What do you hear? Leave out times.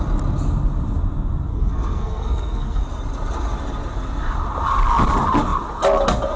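Dashcam sound from inside a car in traffic: a steady low rumble of engine and road.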